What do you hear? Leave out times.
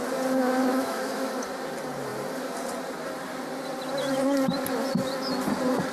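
Honeybees buzzing over an open hive: a steady hum whose pitch wavers slightly. A few sharp knocks as the wooden hive frames are handled.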